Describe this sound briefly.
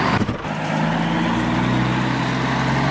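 Tractor engine running and revving. A whine climbs and levels off, starting over several times with low engine tones that shift in pitch.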